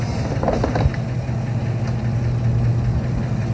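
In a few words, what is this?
engine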